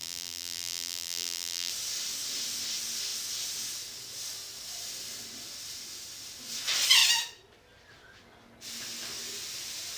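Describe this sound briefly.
Airbrush spraying paint onto a T-shirt: a steady high hiss of air that swells and eases.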